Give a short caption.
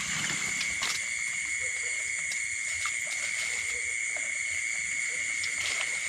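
Steady high-pitched trilling of night insects in a rice paddy, with a few faint clicks and small splashes as a hand gropes in shallow water.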